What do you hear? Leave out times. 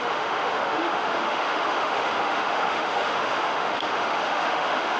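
Steady rush of creek water running over rocks.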